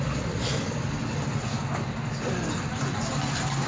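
A motor vehicle engine idling steadily, a constant low hum, with a few faint light ticks over it.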